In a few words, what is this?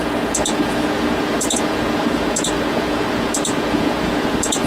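computer mouse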